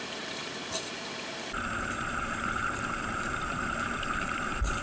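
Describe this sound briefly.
Steady machine hum and hiss of an aquarium tank heard underwater.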